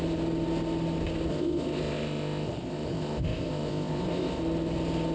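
Volvo Penta V8-270-C-A sterndrive V8 running steadily at low planing speed, about 2400–2800 rpm. Its tone dips briefly once about three and a half seconds in.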